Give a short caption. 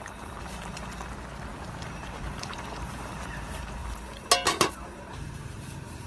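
Soup boiling hard in a metal pot, a steady bubbling.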